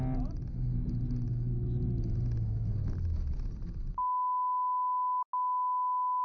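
Rally car engine heard from inside the cabin, its note falling as the car slows. About three and a half seconds in, all other sound cuts out and a loud steady single-pitch censor bleep takes over, with a brief break partway through.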